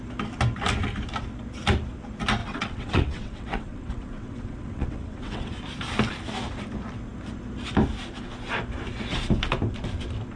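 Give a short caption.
Top cover of a Lenovo M720Q tiny PC case being slid on and pressed down by hand: scattered clicks and knocks of the cover against the chassis.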